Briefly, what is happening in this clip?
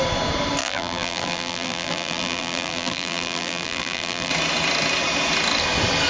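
Metal clinks and knocks as a chuck key tightens the lathe chuck on a steel atta chakki bearing cup.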